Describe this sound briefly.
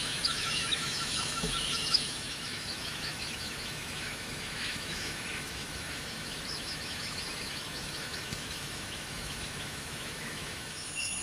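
Rainforest ambience: many birds calling and chirping over a steady high insect drone, with a rapid pulsing trill repeating through the first two-thirds.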